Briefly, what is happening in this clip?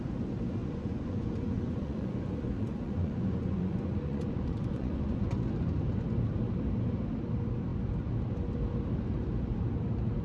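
Automatic tunnel car wash heard from inside the car.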